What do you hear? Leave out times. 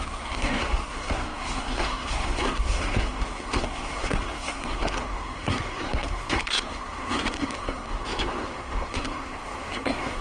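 Ski-touring steps uphill on snow: skis sliding and crunching through snow at an uneven walking pace, with irregular sharp clicks from the gear and pole plants.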